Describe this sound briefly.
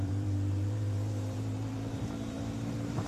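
Vehicle engine running at a steady road speed, a low steady drone heard from the open cargo bed where passengers ride.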